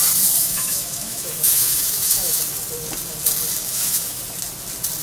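Whole raw tiger shrimp sizzling on a hot teppanyaki griddle. A loud hiss starts suddenly, flares up again about one and a half seconds in, then settles to a lighter sizzle with a few small clicks.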